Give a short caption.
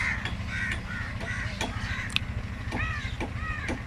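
Crows cawing repeatedly.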